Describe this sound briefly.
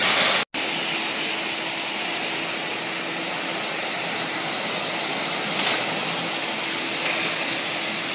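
Heavy rain pouring down as a steady hiss.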